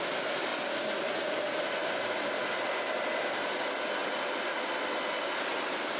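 Electric light-rail train running through an underground station: a steady rumble of wheels and motors with a steady whine through it. A short rush of noise comes near the end.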